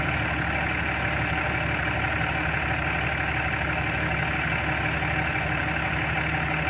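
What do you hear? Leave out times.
Diesel engine of a loaded log truck working at low speed through mud.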